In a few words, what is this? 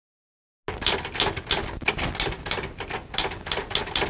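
typing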